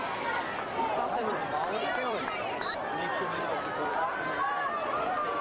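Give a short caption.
Spectators in the stands at a football game talking and shouting, many voices overlapping without a break.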